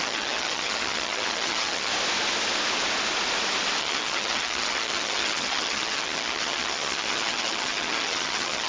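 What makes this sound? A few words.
stream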